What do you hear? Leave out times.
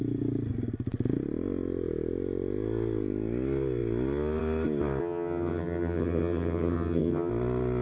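MRF 140 RC-Z pit bike's four-stroke single-cylinder engine running under way, the revs rising and falling over and over, with a couple of sudden dips. The engine is in its running-in period and is ridden short of full throttle.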